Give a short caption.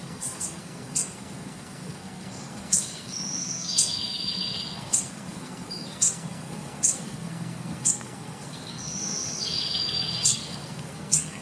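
Bird chirping.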